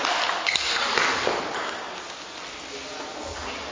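Table tennis ball clicking off the rackets and the table in a rally, several quick clicks in the first second and a half, then the rally ends. Voices and other tables' play murmur in the echoing hall.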